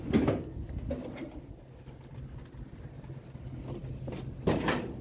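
Vehicle engine idling steadily, with two loud clunks of treadmill pieces being handled and loaded, about half a second in and again near the end.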